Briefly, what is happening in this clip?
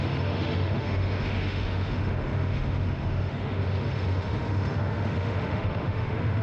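Southern Pacific SD40T-2 diesel locomotives working hard under load up a steep mountain grade: a steady, heavy engine drone with a strong low hum. Faint thin high tones come and go over it.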